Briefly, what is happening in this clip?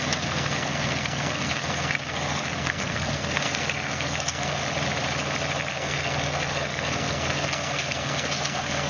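Farmall tractor engine running steadily under load, pulling a grain binder, with the binder's mechanism rattling along over the engine.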